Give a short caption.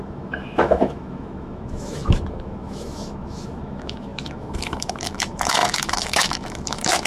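Light taps and rustles of cardboard and card packs being handled.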